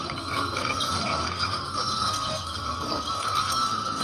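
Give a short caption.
Steady jingling of bells on a team of draft horses' harness as they pull a wagon, over a running clatter of hooves and wagon rattle on packed snow.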